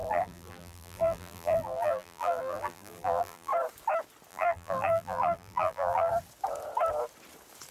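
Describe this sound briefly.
Beagles baying in quick, short barks, the hounds giving tongue as they run a rabbit's scent trail. The barking comes thick and fast.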